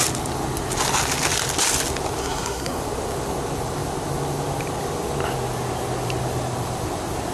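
Steady low engine hum, with a few light knocks and a short scrape about one and a half seconds in.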